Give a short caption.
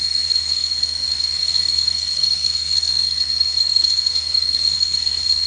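A cicada chorus keeps up a steady, high-pitched whine.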